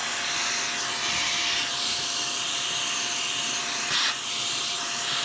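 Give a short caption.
Handheld cordless vacuum running steadily, a hissing suction with a constant motor whine, as it picks up fine sanding dust from ceramic model bricks.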